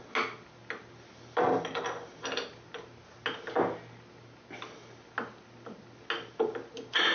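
Cast-iron parts of a South Bend lathe's compound base knocking and clicking against the cross slide as it is set in place and turned by hand: irregular metal-on-metal clinks and clunks, the sharpest about one and a half seconds in and again near the end.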